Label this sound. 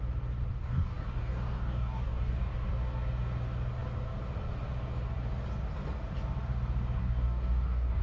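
vehicle engine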